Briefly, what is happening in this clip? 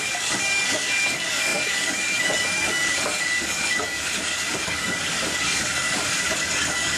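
USATC S160 2-8-0 steam locomotive No. 6046 passing with its coaches: a steady hiss of steam and rail noise. Over it runs a steady high-pitched warning tone from the level crossing.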